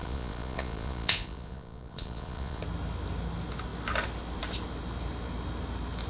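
Sharp plastic clicks as the clips of a Samsung Galaxy Note 2's back frame snap free under a prying fingernail: a loud click about a second in, another near two seconds, a small cluster around four seconds and a few fainter ticks.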